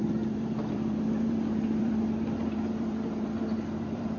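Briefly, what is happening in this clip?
Miniature ride-on train running along its track.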